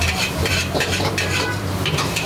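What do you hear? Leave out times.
Metal ladle stirring and scraping around a large kadai of bubbling chicken gravy, with a steady sizzle and many sharp metal scrapes and clinks.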